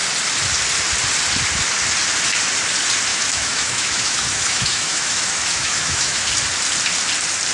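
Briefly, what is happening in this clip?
Heavy rain falling steadily, an even hiss of rain on wet ground and standing water.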